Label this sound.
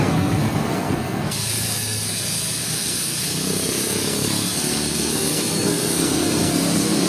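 wind noise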